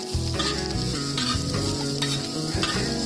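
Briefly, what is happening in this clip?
Shredded cabbage, carrot and beetroot sizzling in hot oil on a large iron tawa while a steel spatula stirs and scrapes them across the pan. This is the vegetable stir-fry stage of street-style veg chowmein.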